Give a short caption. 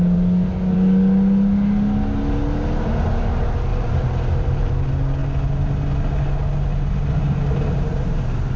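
A sports car's engine heard from inside the cabin while it is driven hard around a wet race track. Its note climbs under acceleration and drops back several times, with shifts and braking, over a steady hiss of tyres and spray on the wet road.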